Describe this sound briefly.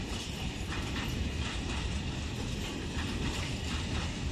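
A PKP Cargo ST44 diesel locomotive, the Soviet-built M62 with a two-stroke V12, passes by.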